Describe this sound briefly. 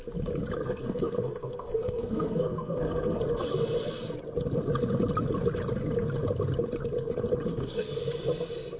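Scuba diver breathing through a regulator underwater.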